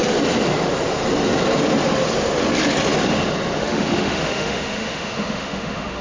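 A train running past on the rails, with a steady rumble and clatter of wheels and a couple of sharper clanks, slowly dying away near the end as it moves off.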